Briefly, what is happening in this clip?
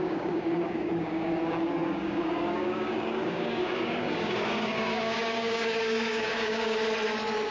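A pack of late model stock cars racing around a short oval, their V8 engines running together.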